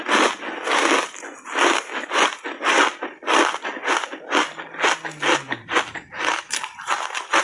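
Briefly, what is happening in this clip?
Crunchy reshaped foam ice being chewed close to a lapel microphone.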